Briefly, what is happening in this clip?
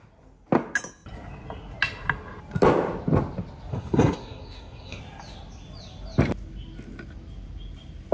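Sharp metallic knocks and clinks of engine parts being handled during the teardown of a motorcycle engine's crankcase and gearbox: about a dozen separate hits with short pauses between them.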